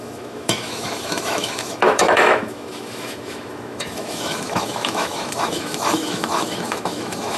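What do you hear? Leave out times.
Metal spoon stirring and scraping in a metal karahi of boiling coconut fudge mixture, with small clinks against the pot.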